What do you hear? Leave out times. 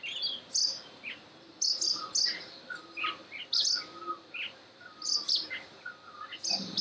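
Small birds chirping, many short high calls in quick irregular runs.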